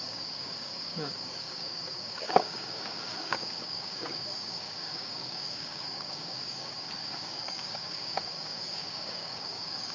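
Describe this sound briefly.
A steady, high-pitched insect drone that holds unbroken throughout, with a few scattered short clicks and knocks over it.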